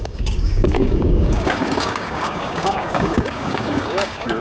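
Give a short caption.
Stunt scooter rolling on skatepark concrete, with about four sharp clacks of the deck and wheels hitting the ground.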